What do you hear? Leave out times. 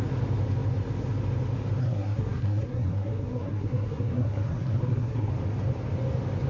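Engine and road noise heard from inside a moving vehicle's cab at freeway speed: a steady low drone with a faint steady hum above it.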